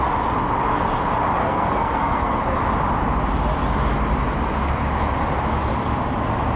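Steady road traffic: cars driving through a city intersection. Near the end, a couple of faint clicks from a pedestrian walk-signal push button being pressed.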